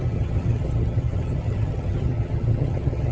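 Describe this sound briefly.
Inside a moving airport shuttle bus: a steady low engine and road rumble fills the cabin.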